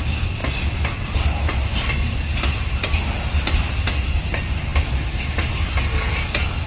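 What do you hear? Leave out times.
A long freight train's cars rolling past. There is a steady low rumble of steel wheels on rail, with frequent clicks and clacks as the wheels cross the rail joints.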